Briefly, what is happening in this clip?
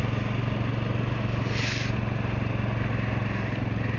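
Honda Rubicon ATV's single-cylinder four-stroke engine running under way.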